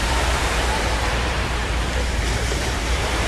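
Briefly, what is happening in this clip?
Gentle surf washing onto a sandy beach, with wind rumbling on the microphone.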